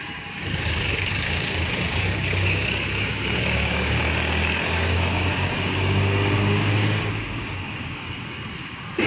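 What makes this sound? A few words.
vehicle engine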